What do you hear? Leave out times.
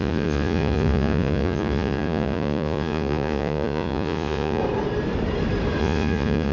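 Freight cars of a long mixed freight train rolling past close by, steel wheels clattering steadily over the rails with a faint high squeal at times.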